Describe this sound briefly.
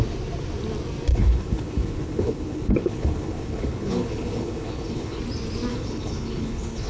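Honeybees buzzing steadily in a close mass at the hive, with a few sharp knocks.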